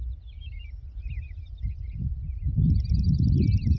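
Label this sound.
songbird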